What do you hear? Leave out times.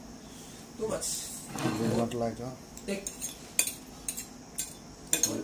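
Metal fork clinking and scraping against a ceramic plate as noodles are twirled up and eaten.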